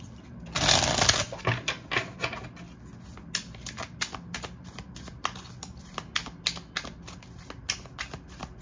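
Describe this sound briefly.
A deck of tarot cards being shuffled by hand.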